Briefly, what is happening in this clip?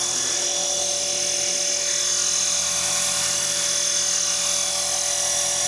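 Align T-Rex 450 XL electric RC helicopter hovering low: the steady high whine of its electric motor and gears with the whir of its rotor blades, the pitch wavering slightly now and then.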